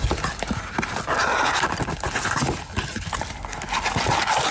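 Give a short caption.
Plastic wrapping and foil card packs of a trading-card blaster box crinkling and tearing as they are opened by hand, in irregular rustles and clicks.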